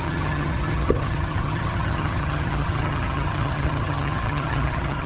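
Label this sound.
tractor engine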